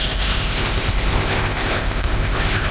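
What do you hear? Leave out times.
City street traffic heard from a car with its side window open: a steady mix of engine and tyre noise from cars and motor scooters passing close.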